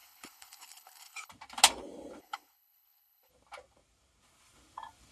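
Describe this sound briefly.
Kitchenware being handled: knocks and clicks as a plastic food container, a tray and a metal pan are moved and set down on a table.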